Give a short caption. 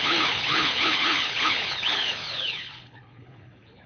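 Electric drill with a 1/4-inch metal-cutting bit boring holes through a metal stair-nosing trim strip, running with a fast, evenly wavering whine.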